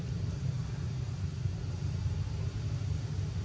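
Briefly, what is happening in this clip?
Steady low background rumble with a faint hiss above it, unchanging throughout, with no calls or sharp sounds.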